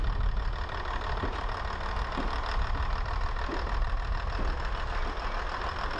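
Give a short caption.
Heritage first-generation diesel railcars' engines running with a steady deep rumble, with horn toots.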